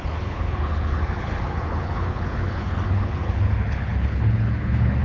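Outdoor background noise: a low rumble with a hiss above it, growing slowly louder toward the end.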